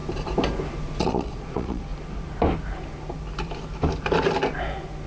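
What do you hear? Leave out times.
Red bench vise being wound by its handle.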